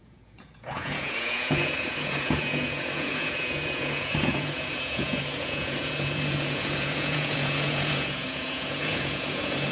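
Electric hand mixer switched on about half a second in, then running steadily with a low hum and a high whine as its beaters work a thick mixture in a glass bowl, with occasional knocks against the bowl.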